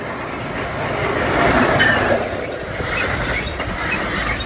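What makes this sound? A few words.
train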